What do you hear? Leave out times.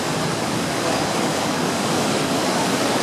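Iguazu Falls pouring over a horseshoe-shaped drop: a steady, loud rushing roar of falling water that does not change.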